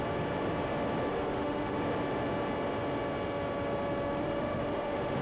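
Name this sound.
model aircraft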